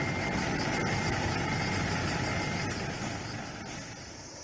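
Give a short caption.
Large diesel tour coach running and maneuvering at low speed.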